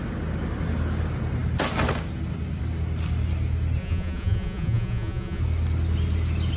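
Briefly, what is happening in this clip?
A boxed electric bike being lifted out of its cardboard shipping carton: cardboard and plastic wrapping scrape and rustle.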